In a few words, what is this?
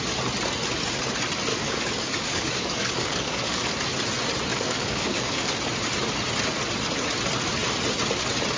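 hail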